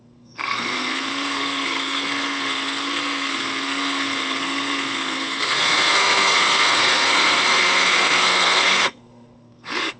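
Cordless drill running with a bit in its keyless chuck: a steady motor whine that steps up to a faster, louder speed a little past halfway, then stops about nine seconds in, followed by a brief blip of the trigger near the end.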